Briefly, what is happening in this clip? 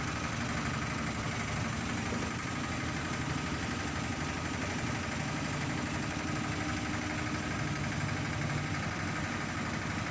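Steeltrac 18 compact tractor's engine running steadily, hitched to a thresher.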